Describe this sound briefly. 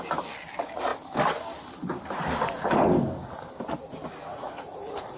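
Handling noise: scattered clicks and knocks.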